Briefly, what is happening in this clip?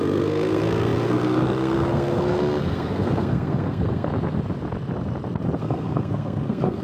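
Motorcycle engine accelerating.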